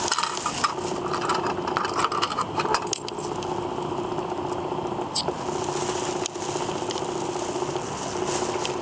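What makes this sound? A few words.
vending machine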